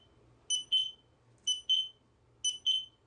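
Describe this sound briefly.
XSENSE wireless interlinked photoelectric smoke alarms beeping in test mode.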